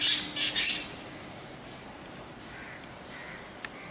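Drongos calling: three loud, harsh calls in quick succession in the first second, then a few faint calls. A short click comes near the end.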